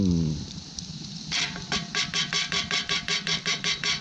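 Wooden spoon stirring thick beef stew in a cast-iron Dutch oven, knocking against the pot in quick, even strokes about five a second, starting about one and a half seconds in.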